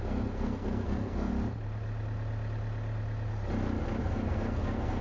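Yanmar mini excavator's diesel engine running under hydraulic load, a travel lever held against a track that can't move during a pressure leak-down test. A throbbing pulse of about three beats a second comes and goes twice over the steady engine hum.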